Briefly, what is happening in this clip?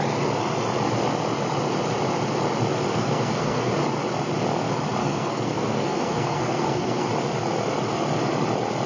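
Hughes/MD 369E helicopter running on the ground: its Allison 250 turboshaft turbine and turning main rotor make a loud, steady rush.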